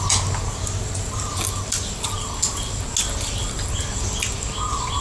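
About five small sharp clicks and crackles of fingers tearing apart a grilled fish on a plate, the loudest about three seconds in, over a faint low hum.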